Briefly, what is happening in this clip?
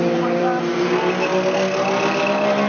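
Engine of a racing car on track, revving hard: its pitch climbs under acceleration and drops back at each gear change.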